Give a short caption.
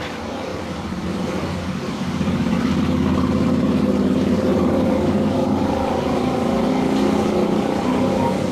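A motor vehicle engine running.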